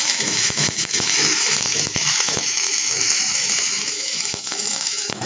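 Electric welding arc burning on steel: a steady crackling sizzle peppered with sharp pops, breaking off for a moment just before the end.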